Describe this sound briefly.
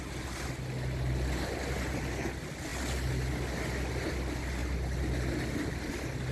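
Water rushing and churning along the hull of a moving fishing boat, with wind buffeting the microphone and the boat's engine droning low underneath.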